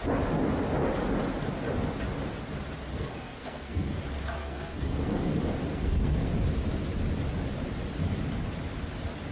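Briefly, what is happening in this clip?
Steady rain with thunder.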